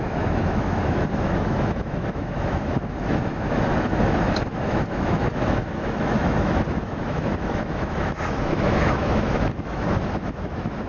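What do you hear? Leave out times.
Steady road and engine noise of a moving car, heard from inside the car.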